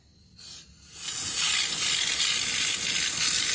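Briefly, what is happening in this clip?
Compressed-air underbody spray gun spraying stone chip protection coating.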